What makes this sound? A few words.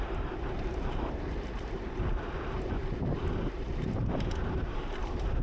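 wind noise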